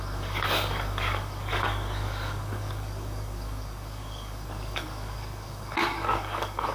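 A plastic drinking bottle being handled: clicks and knocks as its screw cap is twisted off, a quiet stretch while it is drunk from, then a cluster of clicks as the cap goes back on, all over a steady low hum.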